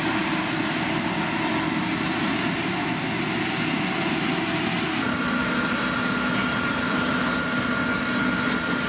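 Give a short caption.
Motor grader's diesel engine running steadily under load.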